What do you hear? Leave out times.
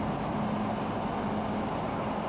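Diesel locomotive engine running with a steady hum as the locomotive moves slowly away along the track, growing slowly quieter.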